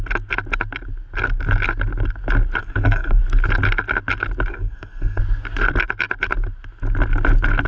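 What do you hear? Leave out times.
Mountain bike ridden hard down a dirt trail, picked up by a homemade spinning GoPro rig.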